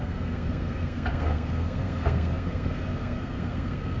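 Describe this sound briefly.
Heavy excavator's diesel engine running steadily with a low hum and a high whine over it, with occasional knocks and clanks from the work.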